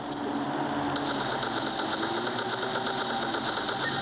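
An engine-like mechanical sound runs under a dense noisy background, and a rapid, even rattle comes in about a second in.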